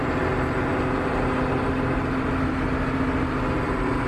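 Crawler bulldozer's diesel engine running steadily, heard from inside the cab.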